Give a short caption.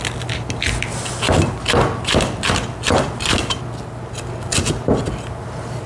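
Chinese cleaver slicing green chili peppers into strips on a wooden cutting board.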